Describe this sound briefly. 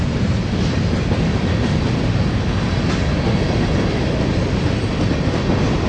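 Empty covered hopper cars of a BNSF grain train rolling past, a steady rumble of steel wheels on the rails.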